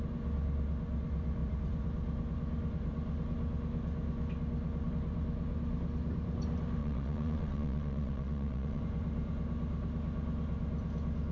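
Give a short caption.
Off-road wrecker's engine idling steadily, with a few short metallic clanks from the tow rigging.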